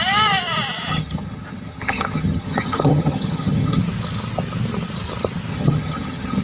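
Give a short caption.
Mother cat purring steadily with a low rumble while nursing newborn kittens.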